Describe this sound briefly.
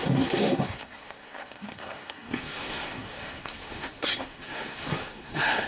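Scattered footsteps, scrapes and knocks on loose rock in a cave entrance.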